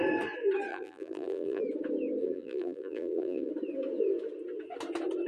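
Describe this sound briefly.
A flock of domestic pigeons cooing continuously, many birds overlapping, with scattered sharp clicks.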